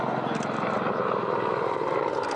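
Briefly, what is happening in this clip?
Loud, steady aircraft noise.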